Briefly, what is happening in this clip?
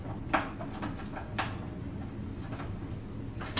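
Scattered light clicks and knocks of hands working the resuscitator's plastic and metal housing.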